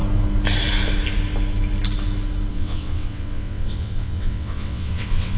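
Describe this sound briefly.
Close, wet chewing and lip-smacking of a mouthful of jollof rice, a run of quick moist clicks.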